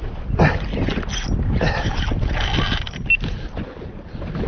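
Shimano Stella spinning reel being cranked against a hooked fish on a bent rod, its mechanism turning over a steady background rush.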